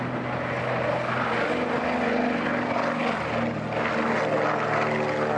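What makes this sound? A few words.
aircraft engine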